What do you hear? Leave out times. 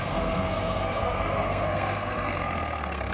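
Swaraj 855 FE tractor's three-cylinder diesel engine running steadily under load as it drags a blade implement through loose sand.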